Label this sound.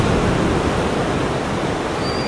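ocean waves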